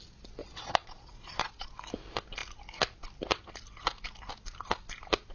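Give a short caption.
Frozen passion-fruit ice, studded with pulp and seeds, being bitten and chewed close to a clip-on microphone: a dense run of sharp, icy crunches.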